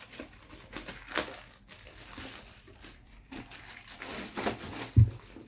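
Clear plastic packaging bag crinkling as it is handled, in irregular rustles, with one dull thump a little after five seconds in.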